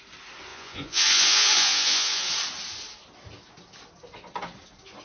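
Dry powdered pig feed poured from a plastic basin into a metal hopper feeder: a loud rushing hiss that starts about a second in and lasts about two seconds, then trails off.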